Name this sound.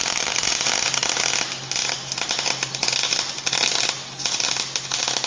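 welding arc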